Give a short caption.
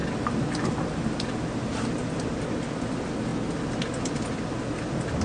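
Blizzard wind hissing through snow-covered trees, with scattered light ticks.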